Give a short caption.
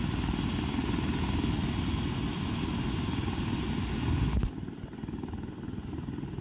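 Air ambulance helicopter running on the ground: a steady turbine whine over rotor and engine noise.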